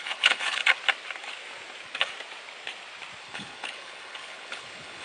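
Hands pressing and patting a disc of wet clay on a dry leaf, the stiff leaf crackling: a quick run of sharp clicks about half a second in, then scattered single ticks.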